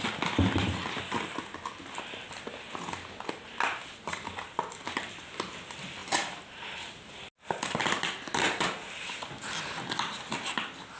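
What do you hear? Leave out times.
Hands opening a cardboard snack-cake box and handling the plastic-wrapped cakes inside: cardboard scraping and wrappers crinkling in scattered clicks and rustles.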